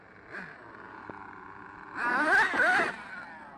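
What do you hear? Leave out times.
Kyosho Giga Crusher RC monster truck's twin GXR28 nitro engines running.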